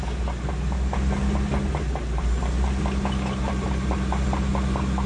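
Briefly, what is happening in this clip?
Caterpillar D4H crawler dozer's diesel engine running steadily under load while push-loading a scraper.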